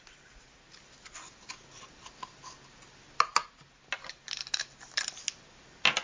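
Hands handling plastic Play-Doh toy pieces and dough: scattered light clicks and taps, with two sharper clicks about three and a half seconds in and near the end.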